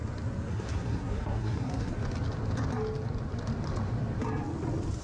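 Steady hiss of a busy commercial kitchen with a flat-top griddle cooking, broken by a few short knocks and clatters as a refrigerated under-counter drawer and its metal trays are handled, the loudest about four and a half seconds in.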